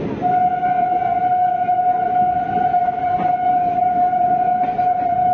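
Train horn sounding one long steady blast, starting about half a second in and held to the end, over the rumble of freight wagons passing alongside on the next track.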